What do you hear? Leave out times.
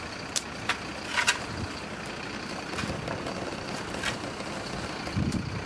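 Open wood fire burning with a steady rushing noise and scattered crackles and pops.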